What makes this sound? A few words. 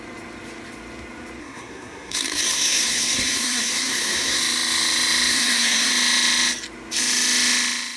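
disc sander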